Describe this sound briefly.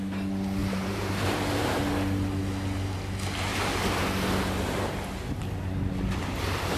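Wind buffeting the microphone over small harbour waves lapping on the sand.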